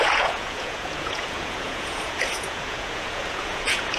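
Steady rush of flowing river water, with a few brief sharp sounds, the loudest about two and a half seconds in and another near four seconds.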